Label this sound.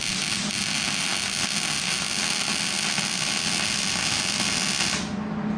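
welder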